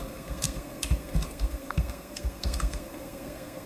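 Typing on a computer keyboard: a run of quiet, irregular keystrokes that stops about three seconds in.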